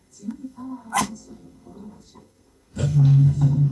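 Yorkshire terrier making soft vocal sounds, then a louder, low-pitched call of about a second near the end, pestering to be taken to bed. A sharp click comes just over a second in.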